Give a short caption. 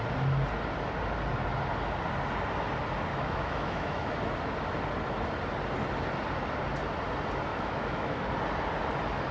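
Steady city ambience at night: an even, continuous hiss over a low rumble of distant traffic.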